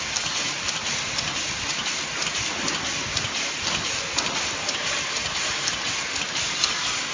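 Automatic plastic-spork feeder and flow-pack packaging machine running, a rapid, regular mechanical clicking over a steady hiss as the cutlery is fed into the wrapper.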